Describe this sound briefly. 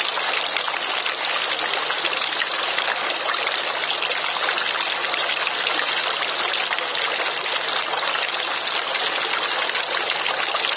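Water from a four-tier fiberglass courtyard fountain spilling over each tier's rim and falling into the basins below: a steady, even splashing and trickling.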